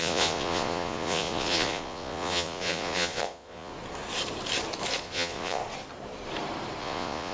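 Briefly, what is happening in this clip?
Kitchen knife shredding red cabbage against a plastic cutting board.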